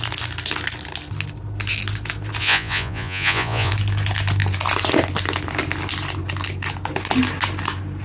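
Foil trading-card booster pack crinkling and tearing as it is pulled open by hand: a faint run of crackles and rustles.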